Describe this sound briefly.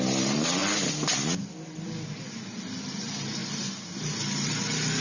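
Rally car engines at hard throttle passing on a gravel stage, the engine note climbing and dropping through gear changes.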